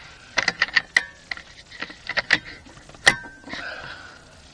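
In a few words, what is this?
air rifle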